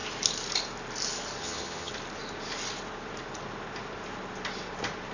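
Wet, dye-soaked crepe paper squeezed by hand, with water splashing and dripping into a plastic tub in short bursts and small clicks.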